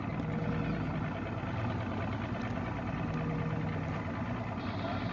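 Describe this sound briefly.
Boat engine idling steadily.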